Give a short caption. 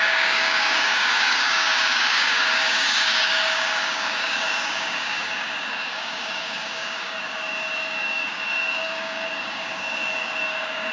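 Embraer 175 jet airliner taxiing past, its two GE CF34 turbofans running at taxi power: a steady high whine over a broad engine rush.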